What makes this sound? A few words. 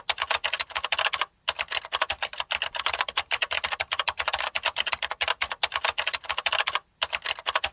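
keyboard typing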